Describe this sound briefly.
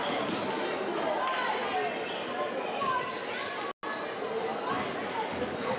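Basketball being dribbled and bounced on a hardwood gym floor during live play, over the chatter and shouts of a crowd in a large, echoing gym.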